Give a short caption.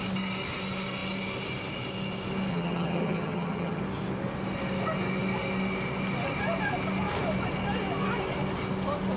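Comeng electric suburban train pulling into the platform and slowing to a stand, with a steady low hum throughout and high-pitched squeals that come and go as it brakes.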